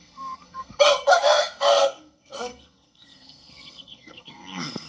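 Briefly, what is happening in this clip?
Aseel chickens clucking, with many short high chirps throughout.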